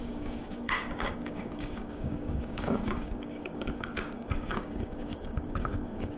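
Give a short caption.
Light, irregular clicks, taps and short scrapes of small hard objects being handled, with a few dull knocks.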